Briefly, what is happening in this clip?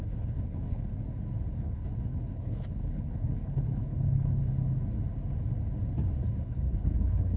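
Steady low rumble of a car heard from inside its cabin while driving slowly in traffic, with a couple of brief faint clicks.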